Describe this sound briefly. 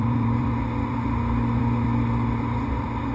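Twin turboprop engines and propellers of a Beechcraft King Air 100 droning steadily in cruise flight, heard from inside the cockpit. A deep, even propeller hum carries a fainter, higher whine over it.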